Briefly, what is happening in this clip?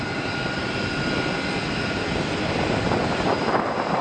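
Twin turboprop engines and propellers of a De Havilland Canada Dash 8-300 at takeoff power, a steady drone with a high whine.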